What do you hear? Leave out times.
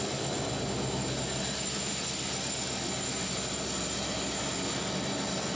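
Indian Railways WDG4 diesel locomotive's 16-cylinder two-stroke engine running steadily as it hauls a freight train past and beneath, with a steady high whine over the engine sound.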